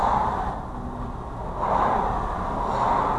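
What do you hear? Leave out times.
Road noise inside a moving car's cabin: a steady low tyre and engine rumble with four whooshes of passing traffic that swell and fade.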